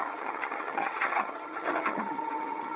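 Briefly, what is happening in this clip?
Electric cone log splitter: the motor hums steadily while its spinning threaded steel cone screws into a log, and the wood creaks and cracks irregularly as it is forced apart.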